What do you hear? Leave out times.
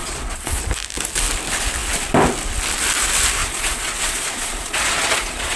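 Plastic courier mailer bag crinkling as the cardboard router box is handled.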